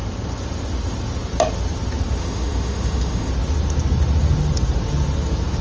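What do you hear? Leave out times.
Thick green smoothie being poured from a blender jar into a glass bottle.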